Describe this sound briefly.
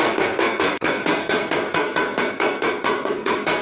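Hand rasp filing the stacked leather heel and sole edge of a boot.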